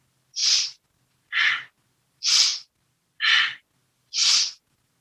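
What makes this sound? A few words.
breathing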